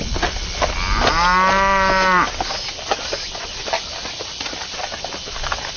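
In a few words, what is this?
cow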